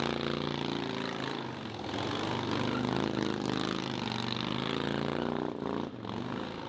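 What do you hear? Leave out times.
V-twin cruiser motorcycle's engine revving up and falling back over and over as it is ridden through stunt manoeuvres.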